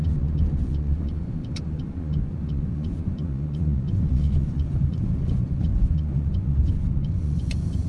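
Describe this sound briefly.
Steady low road and engine rumble heard from inside a moving car.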